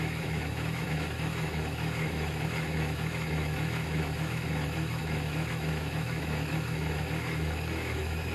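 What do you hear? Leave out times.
CNC1310 desktop router's spindle running with a steady hum and high whine.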